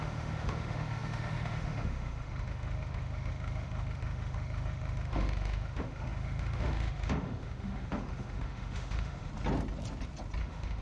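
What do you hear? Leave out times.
Universal tractor's diesel engine running steadily.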